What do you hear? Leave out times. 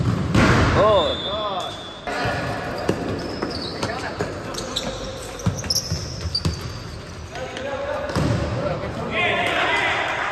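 A futsal ball being kicked and bouncing on a hard indoor court, with players' voices and shouts echoing in the hall.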